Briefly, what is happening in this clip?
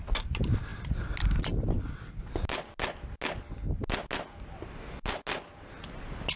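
9mm CZ SP-01 Shadow pistol firing about two dozen shots in quick pairs and singles. In the later part, steel plates ring after hits.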